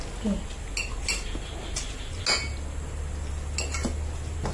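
Cutlery clinking and tapping against dishes: a handful of light, scattered clicks, the sharpest about two seconds in.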